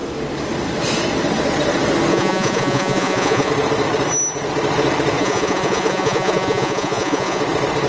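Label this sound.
crossing bell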